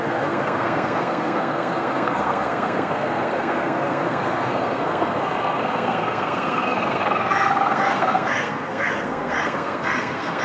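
Steady background rush, joined about seven and a half seconds in by a crow calling in a quick run of about seven caws, roughly two a second.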